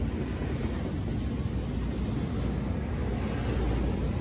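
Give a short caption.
Double-stack intermodal freight train rolling past: a steady rumble of steel wheels on rail, with a few faint clicks.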